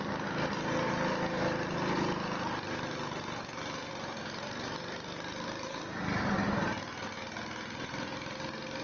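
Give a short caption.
Small garden tractor engine idling steadily.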